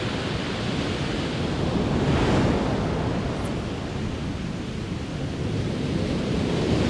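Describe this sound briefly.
Surf breaking on a sandy beach.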